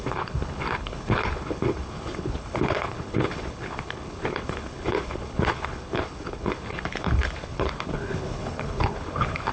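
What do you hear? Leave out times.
A person biting and chewing a crumbly white chalk-like chunk, with many short, sharp crunches scattered through the chewing.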